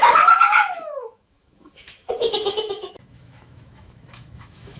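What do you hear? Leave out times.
Kitten yowling: two long, loud cries that slide down in pitch.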